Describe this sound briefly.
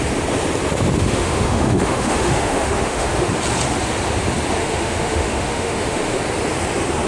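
Ocean surf.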